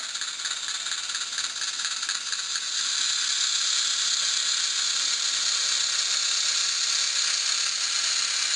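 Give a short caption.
H0-scale model freight train rolling along the track.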